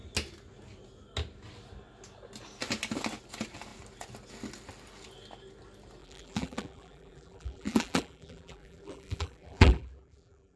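Guinea pigs rustling and chewing in hay on a fleece blanket: irregular small clicks and crunchy rustles, with one louder thump about nine and a half seconds in.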